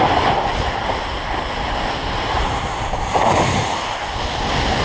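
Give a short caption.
Wind rumbling on an action camera's microphone over the hiss of a splitboard sliding on crusty snow.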